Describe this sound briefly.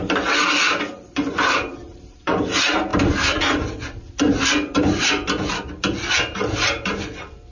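Stainless steel griddle scraper dragged across a flat steel griddle top in repeated scraping strokes of uneven length, with short pauses between. It is clearing warm bacon grease off the griddle.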